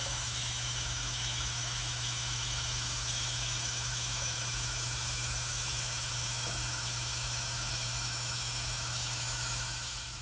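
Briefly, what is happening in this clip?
Kitchen tap running onto rice noodles in a bowl.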